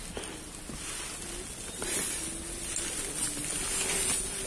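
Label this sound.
footsteps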